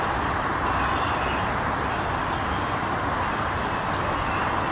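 Steady outdoor background hiss with no distinct events, and a faint constant high-pitched whine over it.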